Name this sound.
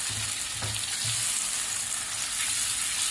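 frying food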